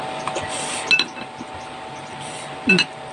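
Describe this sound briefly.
Eating sounds: light clicks and clinks of fingers and ceramic bowls as slices of green mango are picked out of the dish and chewed.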